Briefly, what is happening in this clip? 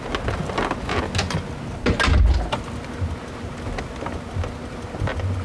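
Scattered clicks, rustles and knocks of things being handled and moved about.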